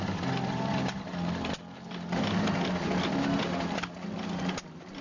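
Small stationary engine running steadily with a fast, even beat, driving the vacuum pump of a milking machine, with a steady hum under it; the sound changes abruptly a couple of times.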